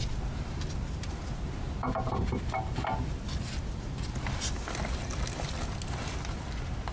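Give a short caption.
Clicks and light metallic clinks of a powder-coated brake caliper being handled and fitted onto its carrier over a new brake disc.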